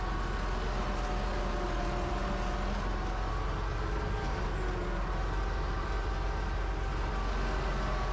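U-650 tractor's four-cylinder diesel engine running steadily under load while pulling a plough.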